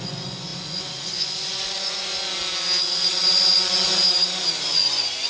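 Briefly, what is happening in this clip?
DJI Phantom quadcopter's electric motors and propellers whirring steadily in flight, the pitch wavering as the motor speeds keep adjusting.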